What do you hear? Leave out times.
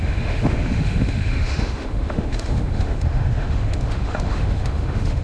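Wind rumbling on the microphone during a mountain bike ride, with scattered clicks and rattles from the bike on the trail.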